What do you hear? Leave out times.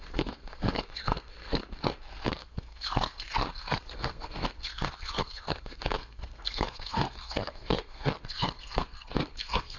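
Ice being bitten and chewed close to the microphone.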